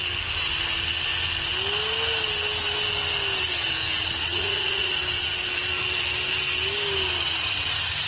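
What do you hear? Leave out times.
Angle grinder grinding down a weld bead on a steel chainsaw muffler, its whine dipping and rising as the disc is pressed into the metal. A few knocks come first.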